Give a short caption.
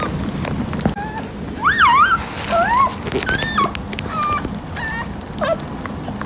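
Newborn toy poodle puppy squeaking.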